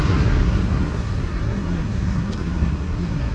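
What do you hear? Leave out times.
An engine running steadily, an even low drone with a constant hum, with a few faint ticks.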